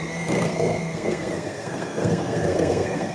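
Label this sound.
hand mixer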